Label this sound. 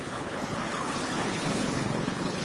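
motor vehicle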